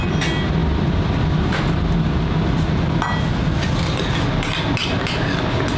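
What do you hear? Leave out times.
Stainless steel sauce boat and saucepans clinking and knocking as they are handled.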